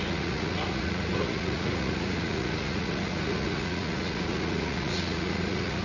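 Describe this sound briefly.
Steady hum of running machinery: a low, even drone with a hiss over it.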